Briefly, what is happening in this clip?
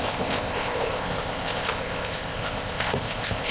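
Handling noise at an officer's body camera: a scattered handful of light clicks and knocks over a steady faint hiss.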